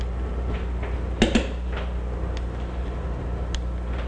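Steady low electrical hum with a few scattered light clicks, the loudest a quick pair about one and a half seconds in.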